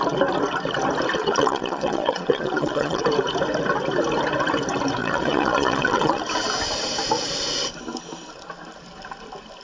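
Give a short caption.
A scuba diver breathing underwater through a regulator. Three long bubbling rushes of exhaled air alternate with two short, high hisses of the regulator as the diver breathes in.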